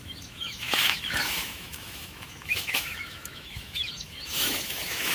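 Soft, intermittent rustling of grass around a freshly caught fish lying on the bank, a few brief rustles over a faint outdoor background.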